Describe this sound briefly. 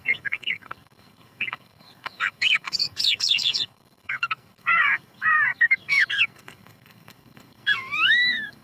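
Crested lark singing.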